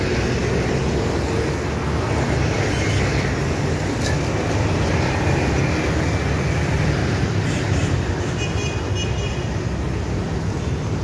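Steady road traffic: motorcycle and small van engines running and tyres rumbling as they cross, with a brief high tone, like a horn, about eight and a half seconds in.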